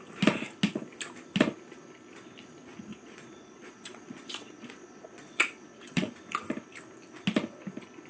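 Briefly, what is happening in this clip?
Close-miked eating by hand.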